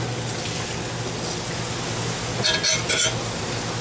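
Small metal parts clinking together: a quick cluster of about four sharp clinks about two and a half seconds in, over a steady low hum.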